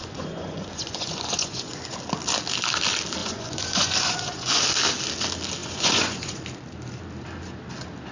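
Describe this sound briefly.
Clear plastic stretch wrap being peeled and torn off a coiled Cat6 Ethernet cable.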